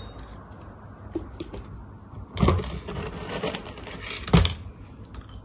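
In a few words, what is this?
service bell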